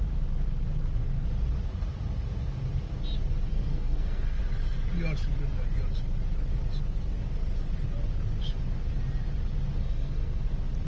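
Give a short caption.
Steady low rumble of a car's engine and tyres heard from inside the cabin while driving slowly through busy street traffic. Brief voices and short horn toots from the street sound over it.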